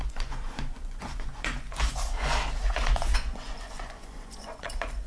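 Handling sounds of a sketchbook and a small metal board clip: scattered light clicks and knocks, with the rustle of the paper and cover sliding as the clip is fitted on.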